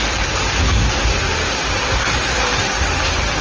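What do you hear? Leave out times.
Bok choy sizzling in a hot wok with a little water added: a steady hiss with scattered crackles and pops.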